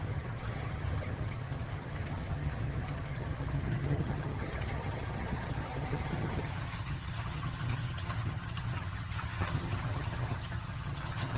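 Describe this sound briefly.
Pickup truck with a slide-in camper driving along a wet gravel road: engine hum and tyre noise.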